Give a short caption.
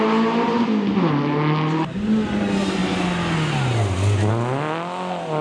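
Renault Clio Sport rally car's four-cylinder engine revving hard.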